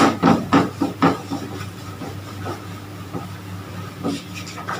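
Whiteboard duster wiping a whiteboard in about five quick scratchy strokes during the first second and a half, then a few faint scattered rubs.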